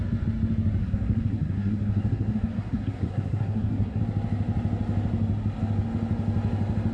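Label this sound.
truck engine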